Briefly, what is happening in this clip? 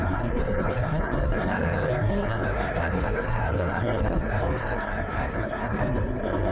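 Steady wind and road noise from riding a bicycle, rushing over the microphone.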